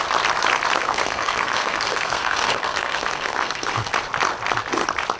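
Audience applauding a stand-up act's trick reveal. The dense clapping thins out and dies away near the end.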